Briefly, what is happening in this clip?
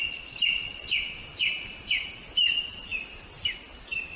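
Lesser spotted eagle chick giving food-begging calls.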